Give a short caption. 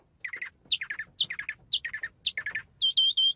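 A mockingbird singing: a string of varied, high phrases, each note type repeated several times.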